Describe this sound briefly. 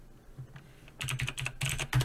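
Typing on a computer keyboard: two runs of quick keystrokes with a few single, louder key presses between them.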